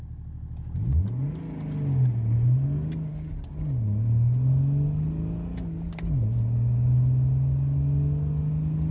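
BMW 530d's 3.0-litre M57 turbodiesel straight-six under full throttle, heard from inside the cabin. It idles, revs up about a second in, and the revs dip as the car launches. It then pulls hard with two upshifts, the revs dropping at each, around four and six seconds in. After that it pulls steadily, the note slowly rising.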